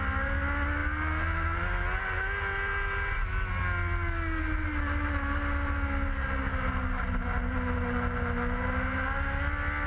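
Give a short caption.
BMW PR12 production racer's inline-four engine with a Remus full exhaust system, heard onboard at racing speed.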